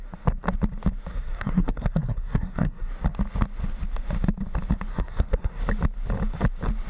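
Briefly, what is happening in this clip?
Wind buffeting an action camera's microphone at skiing speed: a loud, steady low rumble with rapid gusty flutter, over the hiss of skis sliding on packed snow.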